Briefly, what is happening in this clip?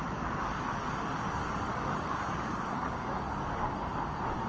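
Steady rushing noise of a tall waterfall pouring into its plunge pool.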